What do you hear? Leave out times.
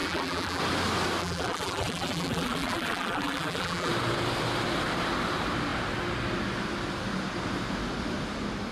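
Street traffic: a motor vehicle passing by.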